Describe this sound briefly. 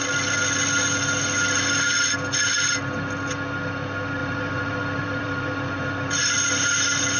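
Metal lathe running steadily while the cutting tool bores out a Holset H1C turbo compressor plate to take an HX40 86 mm compressor wheel. Three cutting passes sound as loud, hissy scraping over the lathe's hum.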